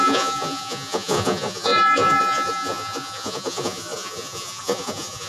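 Metal spoon knocking against the rim of a metal cooking pot while stirring onions frying in oil: two ringing clangs about two seconds apart, each dying away over a second or so. Lighter clicks and scrapes of the spoon come in between, and there is one more knock near the end.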